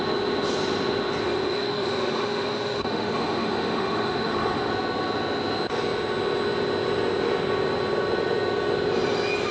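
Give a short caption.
PVC pipe extrusion line running: a steady machine noise from motors and feeders.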